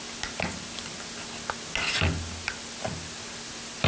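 Scattered faint clicks and light knocks of a plastic suction plate being pressed and seated onto a vacuum block on a wooden tabletop.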